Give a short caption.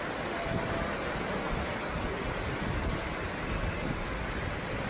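Steady wind buffeting the microphone over the wash of sea surf, with a few brief bumps.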